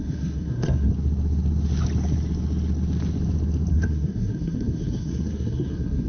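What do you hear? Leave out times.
Suzuki outboard motor running steadily at trolling speed, a low continuous hum.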